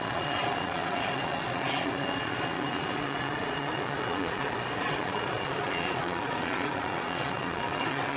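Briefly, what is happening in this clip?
Electric air blower running continuously, blowing dust out of an air handling unit's heating fan section: a steady rush of air with a steady high whine.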